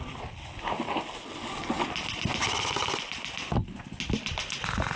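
Airsoft electric guns firing on full auto: a rapid, even string of shots lasting about a second, starting about two seconds in, and another burst near the end. A single sharp knock falls between the bursts.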